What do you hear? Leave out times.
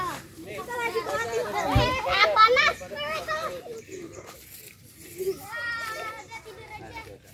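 Children's voices shouting and calling out while playing.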